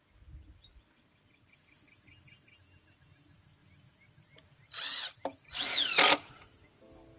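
Cordless drill driving a screw into a wooden 4x4 frame: a short run about four and a half seconds in, then a longer, louder run whose whine shifts in pitch as it loads up.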